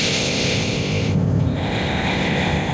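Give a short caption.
A woman breathing slowly and faintly.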